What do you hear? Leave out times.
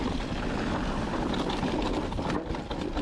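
Niner WFO e9 mountain bike riding fast down a dirt trail: a steady rush of wind and tyre noise with frequent small knocks and rattles from the bike.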